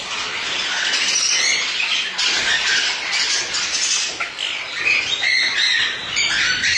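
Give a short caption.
Several caged parakeets chirping and squawking, short high calls repeating over and over.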